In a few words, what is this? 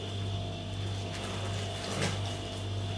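plastic packaging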